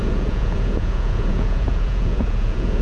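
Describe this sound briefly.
Tour helicopter in cruise flight heard from inside the cabin: loud, steady rotor and turbine noise with a heavy low drone and a thin steady tone above it.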